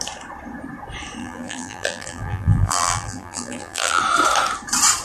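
Silicone pop-it toy being peeled off a frozen disc of ice: faint clicks and crackles, one sharp crack about three seconds in, then a short scraping rustle about a second later.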